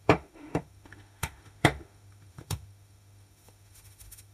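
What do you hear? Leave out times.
Parts of a Porlex Mini hand coffee grinder being taken apart and handled: irregular sharp clicks and knocks of its stainless steel body and ceramic burr pieces against each other and the table, in two bunches with a pause between.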